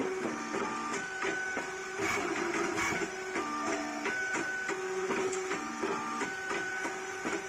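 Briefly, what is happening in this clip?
CoreXY 3D printer printing at high speed and acceleration.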